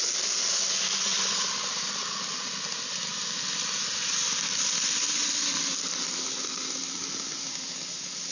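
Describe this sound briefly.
N-gauge model trains (Tomytec Tetsudou Collection Keihan 600 series) running on TOMIX superelevated double-track curves: a steady whirring hiss of motors and wheels on rail.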